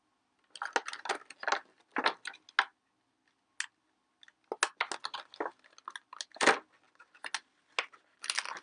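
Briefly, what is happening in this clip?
Clear plastic toy packaging crinkling and crackling in the hands as a figure's pieces are worked out of it, in short irregular bursts.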